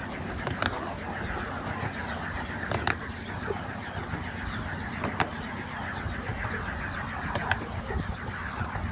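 A 7¼-inch gauge miniature railway train running along the line, heard from its rear carriage: a steady rumble of wheels on rail, with a sharp click about every two seconds as the wheels cross rail joints.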